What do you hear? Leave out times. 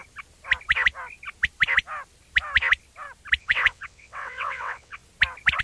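A quail repeating its short, sharp 'wong wong' call over and over, in quick runs of notes with brief gaps between them.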